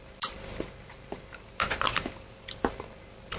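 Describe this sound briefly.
Metal spoon scraping and clicking against the sides of a plastic yogurt cup as the yogurt is eaten.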